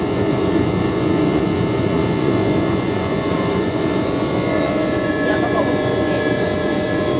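Airbus A319 jet engines and airflow heard from inside the passenger cabin during the climb after takeoff: a steady noise with several steady tones running through it.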